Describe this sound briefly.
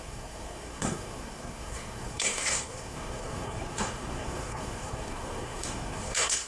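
A router table's insert ring being fitted back into the plate around the bit.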